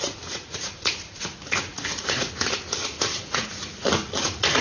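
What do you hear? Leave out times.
A deck of tarot cards being shuffled by hand.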